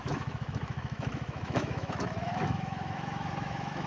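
Motorcycle engine running with a steady, even low throb as the bike is ridden.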